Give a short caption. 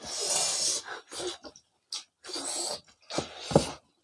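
Eating sounds: people chewing mouthfuls of rice and noodles and breathing while they eat, with hands scooping rice from a steel plate. These come in short separate bursts.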